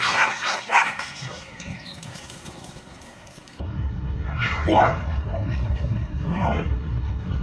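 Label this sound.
dog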